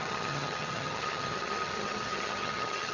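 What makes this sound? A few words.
milling machine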